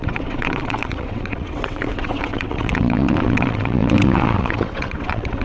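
Mountain bike riding fast down a stony gravel track: tyres crunching over loose stones, with a steady rattle of clicks from the bike. About two and a half and three and a half seconds in there are two brief, louder pitched swells that rise and fall.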